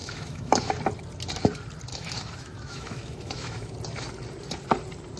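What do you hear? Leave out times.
A hand squishing and kneading raw chicken pieces with yogurt and spice powders in a stainless-steel bowl, a wet squelching marinade mix, with a few sharp clicks now and then.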